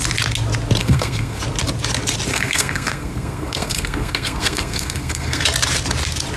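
Small cash envelopes in a clear plastic sleeve being handled and shuffled in the hands: soft plastic crinkling with many light, irregular clicks and taps.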